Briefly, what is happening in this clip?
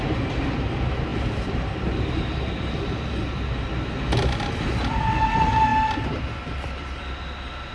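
Inside a KiHa 47 diesel railcar as it slows into the station, its running rumble dying away.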